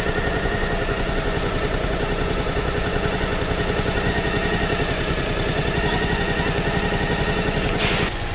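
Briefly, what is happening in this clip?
Suzuki V-Strom 1050's V-twin engine idling steadily on the stopped motorcycle.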